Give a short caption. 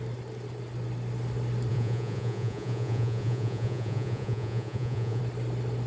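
HAUSCOOK FCH-D220 instant ramen cooker running with a steady low electrical hum while hot water trickles from its spout into the pot of noodles.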